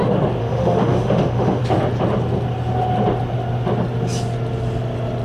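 Electric train running, a steady low hum with a faint, slowly falling whine and a few knocks, and a brief hiss about four seconds in.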